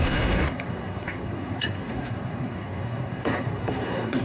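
Steady outdoor background noise that cuts off abruptly under a second in, then a few separate sharp clicks of a ladle touching a ceramic plate as curry is served onto it.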